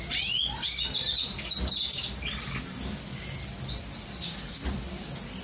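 Small birds chirping: a quick run of short chirps rising and falling in pitch over the first two seconds or so, then a single chirp a little past the middle, over a steady low rumble.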